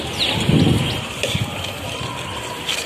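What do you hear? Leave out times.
Fired-clay bricks being stacked by hand.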